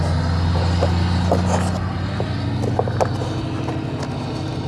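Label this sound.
battery handling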